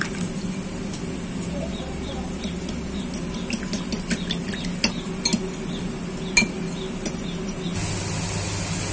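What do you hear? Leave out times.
Food sizzling in a hot pan, with many clicks and scrapes of a utensil as it is stirred.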